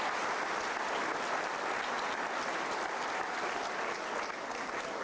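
Audience applauding, a steady mass of clapping that tapers off near the end.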